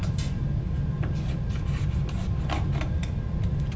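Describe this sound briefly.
A small Phillips screwdriver turning out the small screws of a stainless steel printhead cover, heard as scattered faint clicks and scrapes of metal on metal. A steady low hum runs underneath.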